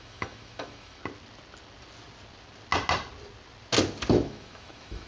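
Kitchen utensil knocking against cookware: three light clicks, then two pairs of sharper knocks about three and four seconds in.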